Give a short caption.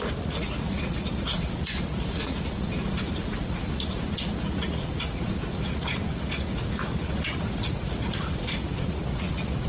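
Close-miked biting and chewing of corn on the cob: scattered crisp clicks and snaps as kernels are bitten off the cob, a few much louder than the rest, over a faint steady low hum.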